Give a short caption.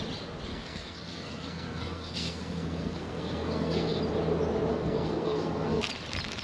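Small birds chirping repeatedly in short high calls, over a wind-blown outdoor background.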